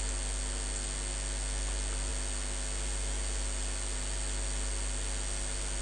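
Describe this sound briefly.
Steady low electrical mains hum with a faint hiss, broken by a few faint clicks.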